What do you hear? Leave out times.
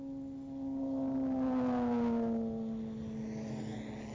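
The electric motors and propellers of an FPV multirotor drone whine, their pitch sliding up and down as the throttle changes.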